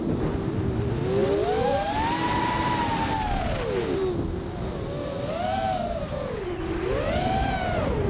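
FPV racing quadcopter's brushless motors and propellers whining, their pitch swooping up and down several times as the throttle is worked through flips and dives. Throughout there is a steady rushing hiss of wind and propwash on the onboard camera's microphone.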